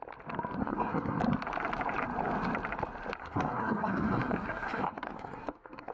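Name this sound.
water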